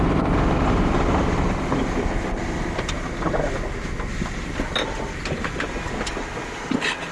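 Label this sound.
lifting jack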